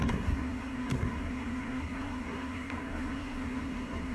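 A few computer keyboard keystrokes within the first second or so, then a steady electrical hum with faint hiss.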